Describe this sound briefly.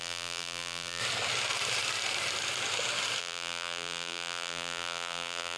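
Spice paste sizzling steadily in an aluminium karahi as bottle-gourd shoots and potato pieces are tipped in and stirred, with a metal spatula clicking and scraping against the pan now and then.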